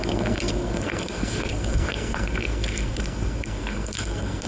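Close-miked chewing of a Kinder Delice chocolate-coated sponge cake: scattered wet mouth clicks and smacks, with a sharper click about four seconds in.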